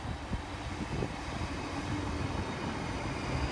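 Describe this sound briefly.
A Class 458 Juniper electric multiple unit, two units coupled, running into the station alongside the platform. Wheels rumble on the rails under a steady high whine.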